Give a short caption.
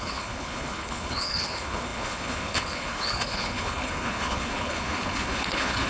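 Small birds giving short, repeated chirps over a low, steady rumble from a distant diesel passenger train approaching.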